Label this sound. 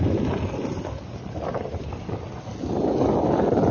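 wind noise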